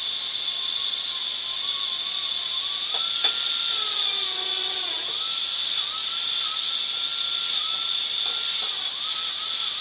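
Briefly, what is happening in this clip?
Electric angle grinder running steadily as it is worked over a metal bench frame, its high whine wavering in pitch as it is pressed on and eased off.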